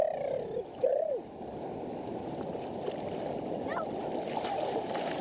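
Sea water sloshing and splashing against a camera held right at the surface, a steady churning noise. A voice calls out briefly at the start.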